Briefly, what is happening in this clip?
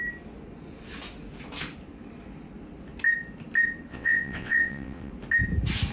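Bank ATM beeping at each button press: about a dozen short, high beeps, including a quick run of four and later a run of three, over a steady low machine hum with a few soft clicks.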